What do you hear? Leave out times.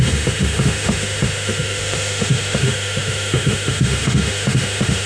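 A hand pressing and rubbing on the plastic inner wall of a fridge box, working black two-part putty patches down to seal its holes.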